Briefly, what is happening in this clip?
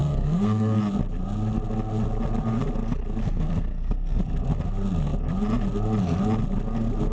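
Personal watercraft (jet ski) engine running hard and being throttled up and down.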